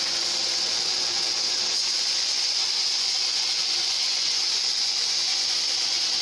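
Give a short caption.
Sawmill band saw ripping lengthwise through a sengon jowo log: a steady, even high-pitched hiss of the blade cutting wood over the motor's running hum.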